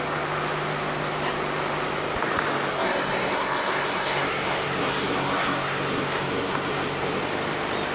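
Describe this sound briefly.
Steady rushing of river water, running evenly without a break, under a faint steady electrical hum.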